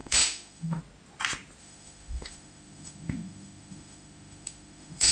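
Soft plastic clicks and scrapes from handling a Hasbro Marvel Legends Hammerhead action figure while an interchangeable hand is swapped. Two sharper scrapes stand out, one just after the start and one about five seconds in.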